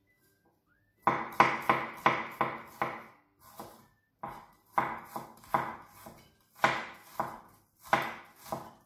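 Kitchen knife chopping shallots on a round wooden chopping board: runs of quick knocks, about three to four a second, starting about half a second in and coming in several bursts.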